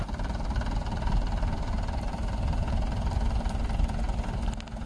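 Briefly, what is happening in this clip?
Mahindra 575 DI tractor's diesel engine running under load as it hauls a trailer heaped with soil over grassy ground.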